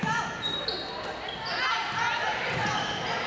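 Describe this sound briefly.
A basketball being dribbled and bounced on a hardwood gym floor during live play, amid indistinct voices of players and spectators, echoing in a large gymnasium.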